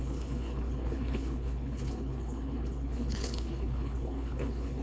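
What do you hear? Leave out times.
Close-up eating sounds: chewing and crunching bites of raw vegetables and rice, with short crisp crackles.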